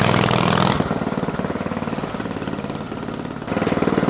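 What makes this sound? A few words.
mini bike engine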